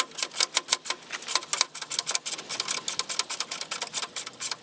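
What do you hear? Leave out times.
A dense run of rapid, irregular clicks and ticks from a ratchet and hand tools working the plastic grille's screws and clips, sped up in a time lapse.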